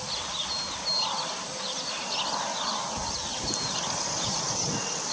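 Horses grazing close by: short crunching and tearing sounds of grass being cropped and chewed, at irregular intervals. Small birds chirp in the background throughout.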